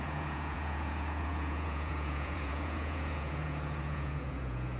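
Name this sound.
tractor engine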